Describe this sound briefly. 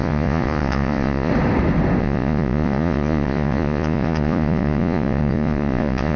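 Airbus A320 landing rollout heard inside the cabin.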